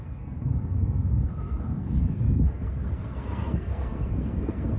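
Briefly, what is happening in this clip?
Wind buffeting the microphone: a low rumble that swells and fades, with a few brief knocks.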